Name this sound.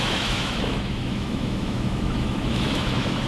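waves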